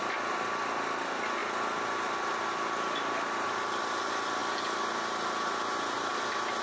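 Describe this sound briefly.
An engine running steadily at idle, with an even hum that does not change.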